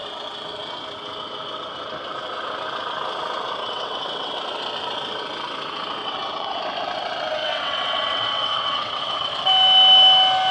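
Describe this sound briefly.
DCC sound decoder playing a Class 20 diesel locomotive's English Electric engine through a 45x20 tablet speaker in a model locomotive, running and growing louder as the model approaches and passes.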